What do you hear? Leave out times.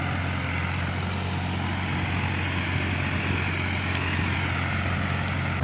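Tractor engine running steadily with a low, even hum.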